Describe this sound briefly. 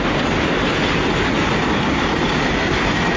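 New York City Subway R142A cars running past on elevated track: a steady rumble of wheels on rail with clickety-clack over the rail joints.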